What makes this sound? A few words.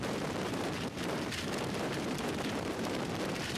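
aircraft engine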